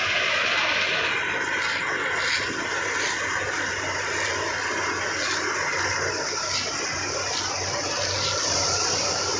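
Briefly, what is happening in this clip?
Combine harvester running close by.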